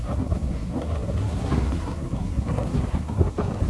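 Wind buffeting the microphone: a heavy low rumble that rises and falls unevenly with the gusts.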